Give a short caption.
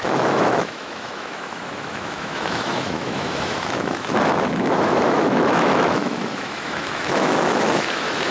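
Wind rushing and buffeting over a camera microphone in the airflow of a skydive, swelling and easing in gusts.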